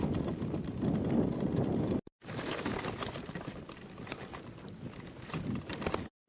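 Bicycle tyres rolling over a rough sandy dirt track, with many small crackles and rattles from the bike over the bumps and wind buffeting the microphone. The sound drops out briefly a little past one and a half seconds in and again near the end.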